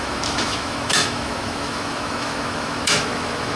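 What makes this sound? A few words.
battery charger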